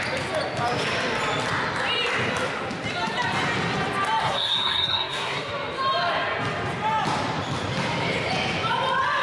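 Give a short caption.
Volleyball match sounds in a large gym: the ball being bounced and hit, with players and spectators calling out. Everything echoes in the hall, and there are a few brief high-pitched squeaks.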